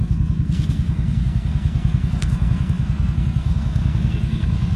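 ATV engine idling, a steady low rumble, with a short click about two and a half seconds in.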